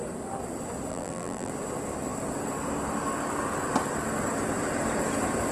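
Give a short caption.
Tennis racket strikes and ball bounces on a hard court: a serve.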